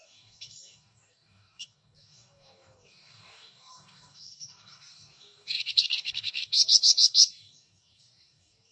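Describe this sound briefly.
A caged flamboyan songbird singing.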